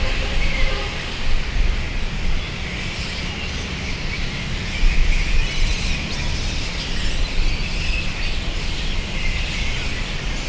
Soundscapes > Urban
250729 180458 PH Hundreds of flying foxes
Hundreds of flying foxes (acerodon jubatus) at Puerto Galera. (take 4) I made this recording at dusk, in Puerto Galera (Oriental Mindoro, Philippines) while hundreds (maybe thousands ?) flying foxes were screaming and flying in the wind. Very impressive ! In the background, one can hear some noise and hum from the town. Recorded in July 2025 with a Zoom H5studio (built-in XY microphones). Fade in/out applied in Audacity.
acerodon-jubatus, ambience, atmosphere, bat, bats, field-recording, flying-fox, flying-foxes, hum, Philippines, Puerto-Galera, scream, screaming, soundscape, suburban, town, wind, windy